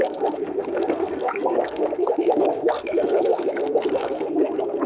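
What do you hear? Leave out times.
Aquarium water bubbling.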